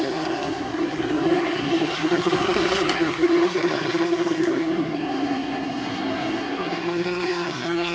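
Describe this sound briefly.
600 cc supersport racing motorcycles at high revs through a hairpin.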